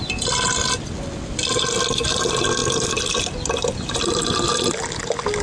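Homemade rhododendron wine being poured into a glass bottle, splashing and gurgling in three spells as the bottle fills.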